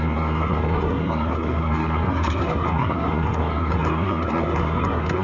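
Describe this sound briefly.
Motorcycle engine running while riding, mixed with road and wind noise and passing traffic.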